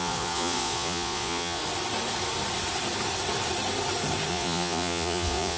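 Kitchen tap water pouring in a steady stream into a collapsible plastic-and-rubber bucket, splashing into the water already in it as it fills.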